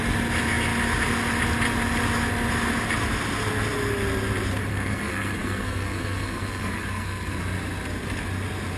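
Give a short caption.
ATV (quad) engine running steadily at a cruising pace, with wind noise on the microphone.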